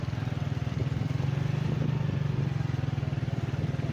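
Motorcycle engine running steadily under way, heard from the bike itself, with fast, even firing pulses.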